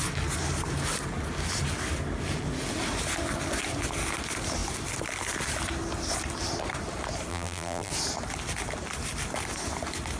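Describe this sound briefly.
Border collie puppies play-wrestling: scattered soft scuffles and small clicks of paws and mouths on a foam mat, over a faint low hum.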